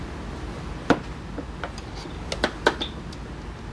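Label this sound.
hand tools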